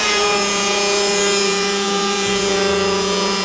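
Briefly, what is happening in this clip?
Handheld electric woodworking power tool running steadily on wood, a constant whine with slight sags in pitch under load.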